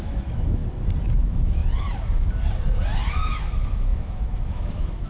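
A 5-inch FPV freestyle quadcopter with its motors flipped into a pusher layout, its motor whine heard from the ground, rising and falling in pitch twice near the middle as the throttle goes up and down. A heavy low rumble of wind on the microphone runs underneath.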